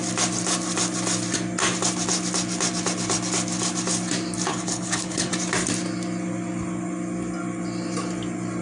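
Boiled red pumpkin grated by hand on a stainless steel grater: quick, soft scraping strokes, several a second, that stop about five and a half seconds in. A steady low hum runs underneath.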